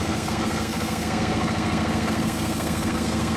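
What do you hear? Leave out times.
Sawmill band saw machinery running with a steady engine-like drone.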